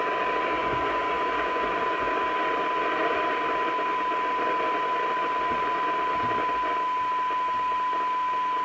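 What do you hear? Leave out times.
Maxcom 6E CB receiver's loudspeaker giving a steady test tone from a signal generator over a hiss of receiver noise, during receive alignment of a set that was very deaf.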